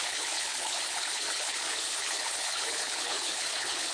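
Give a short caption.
A river flowing fast: a steady, unbroken rush of water.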